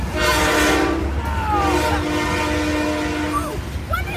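Diesel locomotive air horn sounding a chord in two long blasts, the second longer, over the steady low rumble of a passing freight train.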